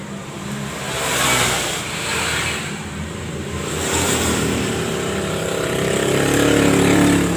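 A passing motor vehicle's engine, rising and falling, loudest near the end.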